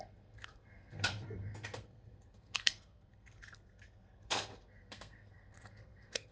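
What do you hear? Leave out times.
Three eggs tapped and cracked against a glass bowl and dropped in: a string of sharp taps and clicks.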